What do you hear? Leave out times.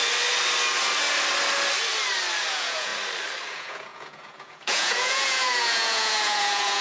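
Chainsaw carving into a wooden log, its motor pitch rising and sagging as the chain bites and frees in the wood.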